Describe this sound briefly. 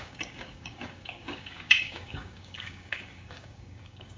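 A person chewing and biting into fried chicken coated in spicy sauce, close to the microphone: short, irregular mouth sounds.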